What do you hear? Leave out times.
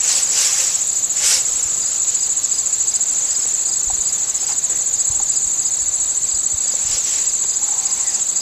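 Steady chorus of singing insects in a grassy field: a continuous high-pitched trill with a fast, even pulse. A few faint brief rustles come through here and there.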